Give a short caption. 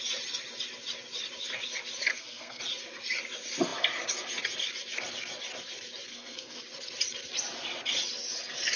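A dye-wet shop towel rubbed over the quilted maple top of a guitar body while wiping on a coat of yellow dye.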